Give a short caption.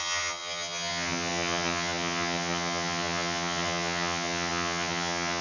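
Kawasaki V-twin riding-mower engine being started.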